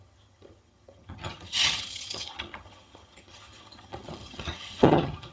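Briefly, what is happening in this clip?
Interior door being opened.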